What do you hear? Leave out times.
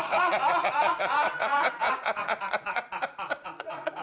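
Two men laughing heartily.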